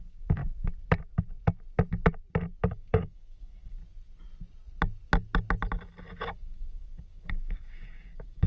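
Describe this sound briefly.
Wind rumbling on an action camera's microphone, with many irregular knocks and scrapes as the selfie stick and hand move over the rock.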